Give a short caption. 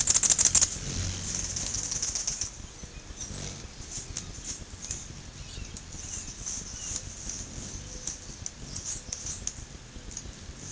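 Anna's hummingbirds at feeders.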